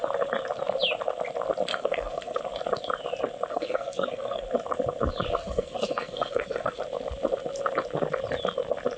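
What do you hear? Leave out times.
Chicken broth in a green poblano sauce boiling hard in an earthenware cazuela over a wood fire: a steady bubbling with many small pops.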